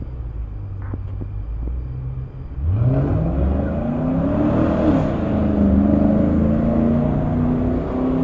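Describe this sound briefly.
Pontiac Trans Am WS6's LS1 V8 rumbling at low revs as the car moves off.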